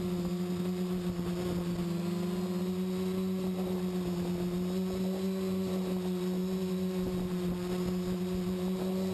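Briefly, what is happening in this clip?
Quadcopter's electric motors and propellers running in a hover, a loud steady buzzing hum whose pitch shifts slightly now and then, over an irregular low rumble.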